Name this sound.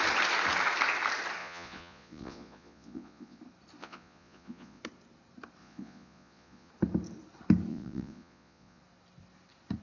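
applause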